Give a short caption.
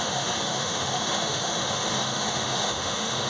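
Antique circular sawmill running steadily: the engine that drives it and the spinning saw, with an even low pulsing and no cut being made.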